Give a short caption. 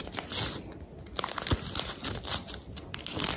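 Origami paper crinkling and rustling as it is folded and creased by hand, in irregular short crackles and taps.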